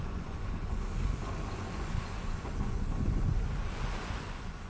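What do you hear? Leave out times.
A forklift runs under load as it shoves a steel shipping container along a flatbed trailer: a heavy low rumble with irregular thumps, and wind buffeting the microphone.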